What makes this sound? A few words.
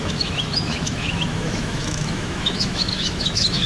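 bird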